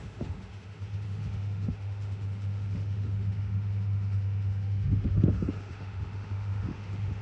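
A large farm tractor's engine running steadily as it pulls a big square baler through hay, a low, constant hum. A short cluster of low thumps comes about five seconds in.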